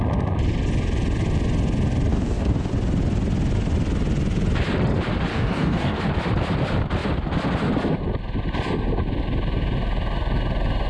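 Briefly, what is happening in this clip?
Ka-52 attack helicopter heard from a camera mounted on its fuselage.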